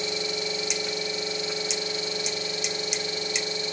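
Homemade coil motor built on a computer fan, running with a steady high-pitched electrical whine and about half a dozen sharp, irregular clicks.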